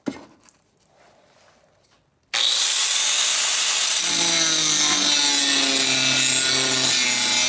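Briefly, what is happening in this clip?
Angle grinder with a cut-off wheel cutting through a steel circular saw blade.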